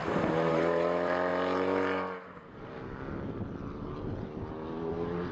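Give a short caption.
Renault Mégane RS250's turbocharged 2.0-litre four-cylinder engine at racing pace as the car passes by, revving up and dropping in pitch. The sound is split into several separate passes that cut off abruptly.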